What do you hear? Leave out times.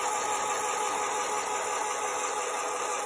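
Small LEGO electric motor running steadily, turning a gear train and a spool that winds in the lift's string: an even whine that does not change.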